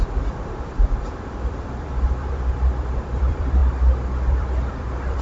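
Fabric strips being slid and nudged by hand on a cutting mat: soft faint handling sounds with a few light ticks, over a steady low room hum.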